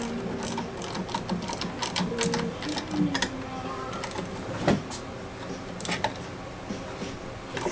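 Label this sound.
hand tool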